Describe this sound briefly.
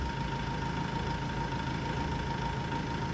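Kubota L6060 tractor's four-cylinder diesel engine idling steadily.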